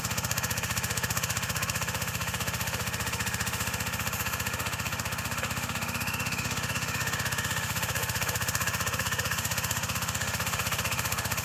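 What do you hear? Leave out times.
Walk-behind two-wheel hand tractor's single-cylinder diesel engine running steadily under load as it pulls a plough with iron cage wheels through wet paddy mud.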